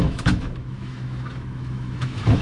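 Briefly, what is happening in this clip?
Knife cutting and scraping through a rockfish on a plastic cutting board, heard as faint scattered ticks over a steady low hum.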